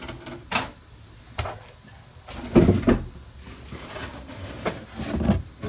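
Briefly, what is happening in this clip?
Scattered knocks and rustles of objects being handled.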